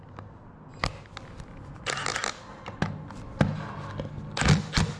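A Milwaukee cordless impact wrench and its battery pack being handled: a string of separate plastic clicks and clacks, with a short rustling scrape about two seconds in and a cluster of knocks near the end. The wrench is not running.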